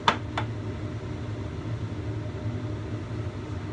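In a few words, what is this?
dishes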